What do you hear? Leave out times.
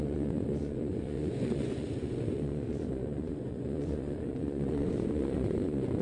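Honda 750 Africa Twin's V-twin engine running steadily under way on a gravel track, under a heavy, steady rumble of wind buffeting the bike-mounted camera's microphone.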